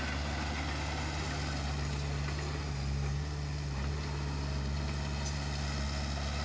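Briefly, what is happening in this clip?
Bulldozer's diesel engine running steadily at work.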